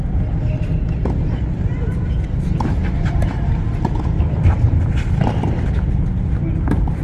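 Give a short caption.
Tennis ball struck back and forth by rackets in a rally on a clay court.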